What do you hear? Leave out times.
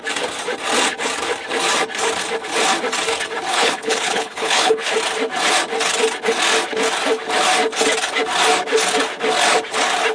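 A buck saw and a long curved Japanese Silky saw cutting one 8-inch log at the same time: fast, overlapping back-and-forth strokes of saw teeth through wood, with a steady ring under the strokes.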